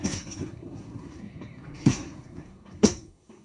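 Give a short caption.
A chair being shifted and handled in a small room: irregular bumps and scraping with several sharper knocks.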